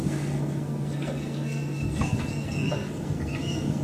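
Outboard motor idling with a steady low hum, with a few short high chirps above it.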